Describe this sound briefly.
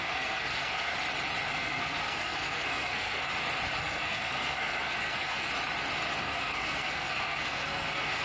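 Belt grinder running, its abrasive belt sanding a knife handle pressed against it to shape it: a steady grinding hiss over the machine's motor.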